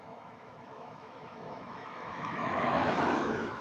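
An aircraft passing, its rushing engine noise swelling to a peak about three seconds in and then fading.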